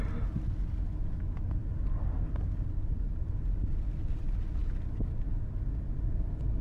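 Steady low rumble of road and engine noise inside a moving taxi's cabin.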